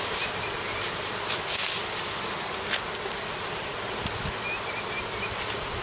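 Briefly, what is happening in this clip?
Steady high-pitched insect drone, with a few short rustles and light clicks as hive parts are handled.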